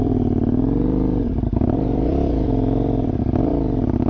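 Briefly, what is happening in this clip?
KTM 1090 Adventure's V-twin engine running just after being started on a steep climb.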